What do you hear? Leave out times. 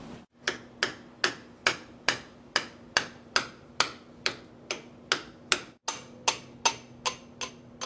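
Hand tools at work on car brake parts, heard in short cuts: scraping and clinking.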